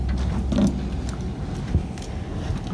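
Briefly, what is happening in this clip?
Printer running its diagnostic checks.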